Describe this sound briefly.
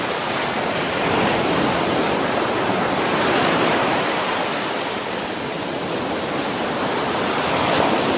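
Sea waves breaking on the shore.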